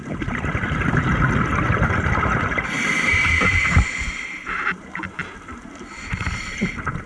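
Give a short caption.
Scuba diver breathing through a regulator underwater: slow cycles of hissing inhalation and rumbling, gurgling exhaled bubbles, about four breaths. A few sharp clicks sound between the breaths.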